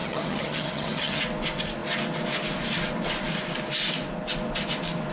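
Sesame seeds rustling and scratching in a plastic tub as pieces of raw tuna are rolled in them by hand: faint, irregular scratchy strokes.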